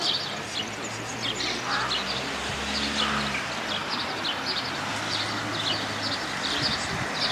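Small birds chirping, short high chirps repeated a few times a second, over a faint low hum that swells at times.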